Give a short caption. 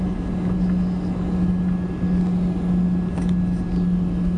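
Cabin noise of a Boeing 737-800's CFM56-7B turbofan engines at takeoff thrust during the climb-out: a loud, steady drone with a constant low hum.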